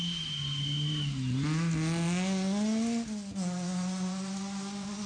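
Honda Civic Type R rally car's four-cylinder engine dips, then revs up hard out of a corner and shifts up a little past three seconds. After the shift it pulls on at steady revs as the car moves away. A thin steady high tone sounds over the first second or so.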